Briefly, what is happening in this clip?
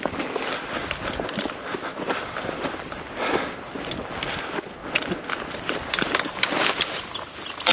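Footsteps through dry grass and brush.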